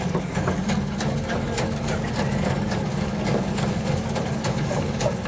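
Roller-press briquetting machine running steadily with a low hum, with many small clicks and knocks as pressed calcium oxide balls drop from the rollers.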